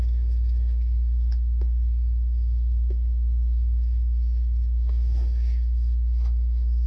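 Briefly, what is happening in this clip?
A steady low hum, with faint scattered taps and rustles of hands working at a cardboard shipping box to get it open.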